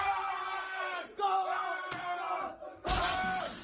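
Men shouting loudly in excited, celebratory yells while watching a football match: three drawn-out shouts of over a second each, with short breaks between. There is a sharp click near the middle.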